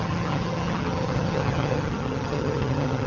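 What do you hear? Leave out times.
New Holland 3630 tractor's three-cylinder diesel engine running steadily under load while pulling a tine cultivator, with a clear whine that wavers slightly in pitch.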